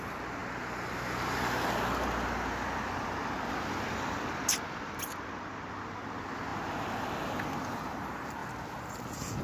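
Road traffic: cars passing close by on a multi-lane road, their engine and tyre noise swelling as one goes by about one and a half seconds in and again near the end, with two brief clicks midway.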